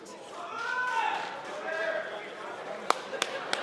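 A voice calling out across an indoor hall, its pitch gliding, followed from about three seconds in by a quick run of sharp smacks, about three a second.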